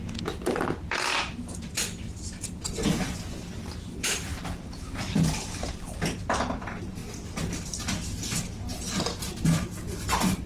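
Scattered light clicks and clinks of small metal tools being picked up and set down on a worktable, over a low steady hum.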